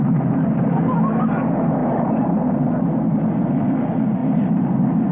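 A steady, low mechanical drone, like a motor or engine running.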